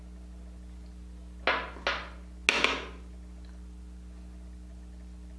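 Sharp knocks of hard objects on a tabletop: two single knocks about half a second apart, then a quick double knock, over a steady low electrical hum.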